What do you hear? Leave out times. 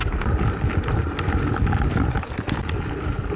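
Mountain bike tyres crunching and crackling over loose gravel and shale, with irregular small knocks and rattles from the bike and a low rumble underneath.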